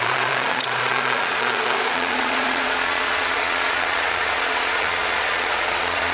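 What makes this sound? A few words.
motorcycle engine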